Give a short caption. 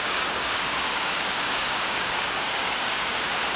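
Steady rushing of a rocky mountain trout stream's running water, an even hiss that does not change.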